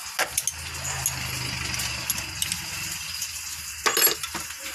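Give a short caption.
Metal hand tools clinking as sockets and a wrench are handled.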